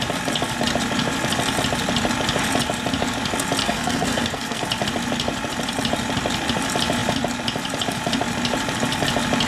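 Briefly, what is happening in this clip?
KitchenAid stand mixer running steadily on its 'stir' speed, the wire whisk attachment turning through dry brownie ingredients (sugar, flour, cocoa powder) in the stainless steel bowl, with a steady motor hum.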